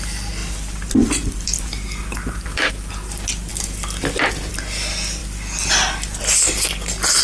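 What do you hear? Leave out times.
Close-miked mouth sounds of people eating buff momo dumplings and chicken lollipop: chewing, with wet lip-smacks and clicks scattered through, and a few brief hums of the voice. A steady low hum lies under it all.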